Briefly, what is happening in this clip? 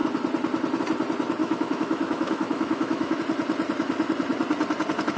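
Single-cylinder diesel engine of a walk-behind power tiller running steadily under load as it puddles a flooded paddy field, with a rapid, even beat.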